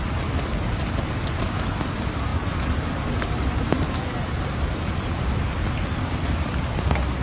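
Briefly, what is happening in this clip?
Steady rain falling, an even continuous hiss with a low rumble underneath.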